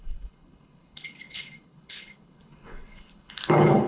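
Two short hissing sprays from a perfume bottle's atomizer, about a second and a half and two seconds in, among faint handling noises; a voice breaks in near the end.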